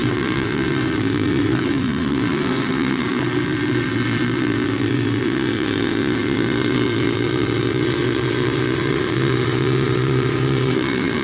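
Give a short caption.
KTM Duke 390's single-cylinder engine with a decat exhaust, heard from on board while riding. The engine note rises and falls with the throttle, dipping sharply and recovering several times.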